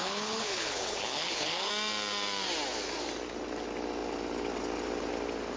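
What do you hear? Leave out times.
Two-stroke chainsaw running at full throttle.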